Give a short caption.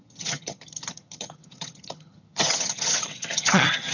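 Packaging crinkling and rustling as a parcel of molds is handled and unwrapped.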